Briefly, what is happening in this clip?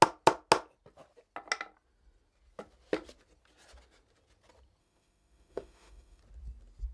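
Small hammer driving nails into a trug's wooden stand.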